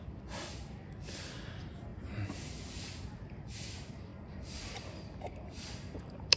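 A man breathing hard after a run, an even rhythm of noisy breaths, one about every three-quarters of a second. Near the end comes a sharp click, then a short voiced sigh.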